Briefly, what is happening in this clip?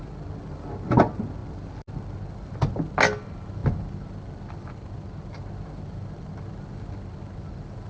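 Irregular knocks and clunks of a car wheel being handled on and off its hub during a wheel change.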